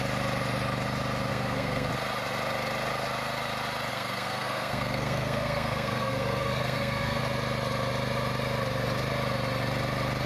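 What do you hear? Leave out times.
Small petrol engine of a Pasquali two-wheel tractor running steadily under load while it drives a rotary plough through clay garden soil.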